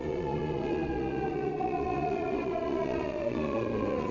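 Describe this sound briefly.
Seoul Metro 4000-series electric train with GEC Alsthom GTO-VVVF inverter.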